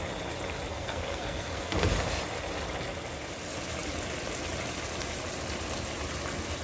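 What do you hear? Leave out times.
Pan of fish fillets and vegetables simmering in broth, giving a steady soft bubbling hiss.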